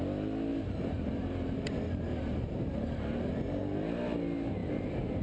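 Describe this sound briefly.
Can-Am Renegade ATV engine running under way on a dirt trail, its pitch rising and falling over and over as the throttle is opened and eased.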